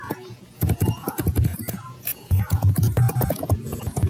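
Typing on a computer keyboard: quick, irregular keystroke clicks with brief pauses between runs.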